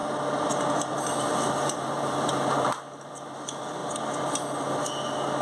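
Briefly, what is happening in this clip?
Hammer blows on an aluminium drift pipe, driving the angular contact bearings out of a spindle cartridge: sharp metallic taps in short clusters, a few at a time, with pauses between. A steady background hum runs under them.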